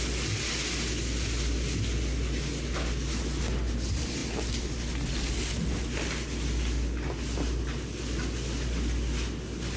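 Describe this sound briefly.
Steady low hum and hiss of room noise, with scattered soft rustles and light knocks of handling.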